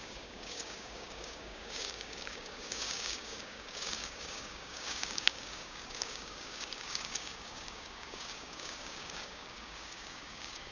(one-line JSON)
{"title": "river Drava, Loka - dry grass, river flow, stones", "date": "2014-09-28 12:55:00", "latitude": "46.48", "longitude": "15.75", "altitude": "233", "timezone": "Europe/Ljubljana"}